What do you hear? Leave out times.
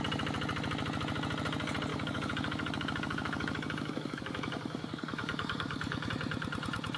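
Single-cylinder diesel engine of a two-wheel hand tractor running steadily with a rapid, even firing beat as the tractor works through the mud of a flooded rice paddy.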